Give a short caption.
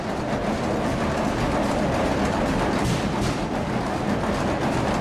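Old stationary engines running in a large engine barn: a loud, steady mechanical din with scattered sharp clanks.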